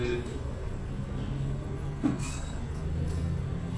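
Steady low hum and rumble of the room's background noise, with a man's drawn-out 'er' trailing off at the start.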